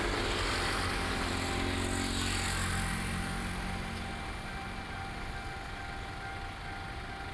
新農街二段209巷, Yangmei Dist. - Railroad Crossing
Railroad Crossing, train runs through, Traffic sound
Taoyuan City, Taiwan